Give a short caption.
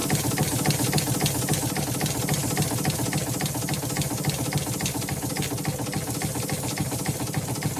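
A motor running steadily with a rapid, even mechanical clatter.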